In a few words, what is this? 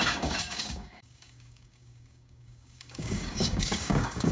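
Christmas decorations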